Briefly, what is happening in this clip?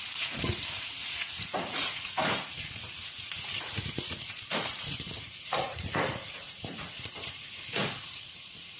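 Boiled baby potatoes frying in butter in a non-stick pan: a steady sizzle with scattered pops and crackles, and a silicone spatula turning them now and then.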